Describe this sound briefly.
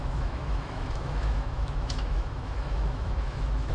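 Riding a bicycle with the camera microphone out in the moving air: a steady wind noise that is heaviest in the low end, broken by a few sharp clicks.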